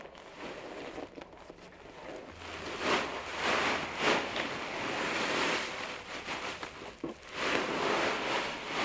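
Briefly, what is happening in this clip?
Soil poured from sacks into a plastic-lined tray, a rushing hiss that swells and fades in several waves.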